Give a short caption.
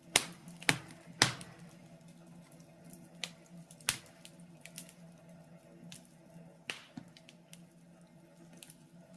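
Wood fire crackling in a stove.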